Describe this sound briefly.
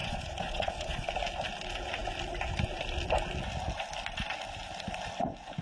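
Underwater reef ambience heard through an underwater camera housing: a steady, muffled wash full of fine crackling clicks.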